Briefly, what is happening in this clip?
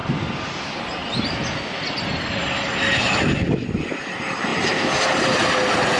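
Twin rear-engined business jets landing.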